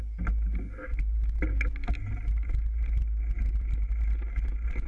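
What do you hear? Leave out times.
Mountain bike ride on a rough dirt trail heard through an action camera: heavy wind buffeting on the microphone, with frequent rattles and knocks from the bike over roots and rocks.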